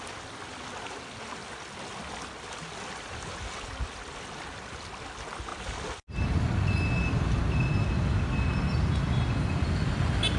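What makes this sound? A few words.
road traffic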